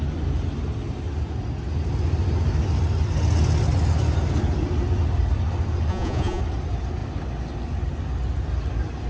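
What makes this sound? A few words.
rumble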